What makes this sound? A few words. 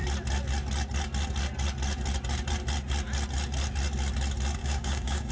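car engine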